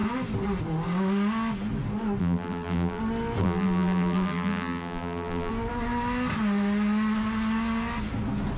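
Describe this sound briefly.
Subaru rally car's flat-four engine at racing pace, heard inside the stripped cockpit.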